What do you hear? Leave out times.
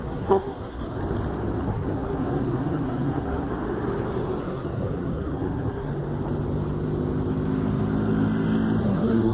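Steady road traffic on a busy highway, engines and tyres passing.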